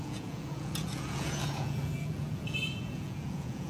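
Metal spatula working food on a large flat iron tawa, with a sharp clack about a second in and a short high squeal near three seconds, over a steady low rumble.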